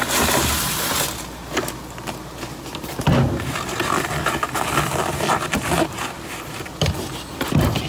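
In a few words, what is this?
shoe box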